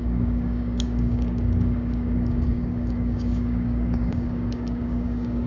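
Tiny plastic Petit Block bricks clicking and tapping as fingers handle them and press them together: scattered light clicks, a sharper one about half a second in and another near the end, over a steady low hum.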